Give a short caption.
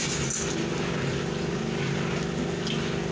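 Sev frying in hot oil in a metal kadai with a steady sizzle, under a low steady hum. A slotted spoon clicks and scrapes against the pan several times as the sev is stirred and lifted out of the oil.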